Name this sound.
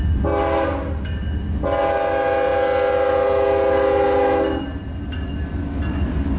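train horn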